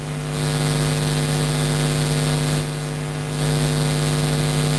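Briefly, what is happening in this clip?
Public-address system hum and hiss: a steady electrical buzz.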